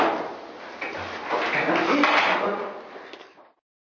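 A door being handled in a hotel corridor, with irregular clattering and rattling. The sound cuts off abruptly near the end.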